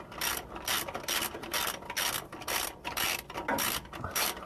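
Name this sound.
ratchet wrench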